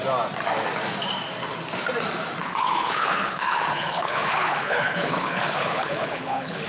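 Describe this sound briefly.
Pickleball paddles popping against plastic balls, many sharp irregular hits from the surrounding play, over a steady background of crowd and player chatter that is not made out.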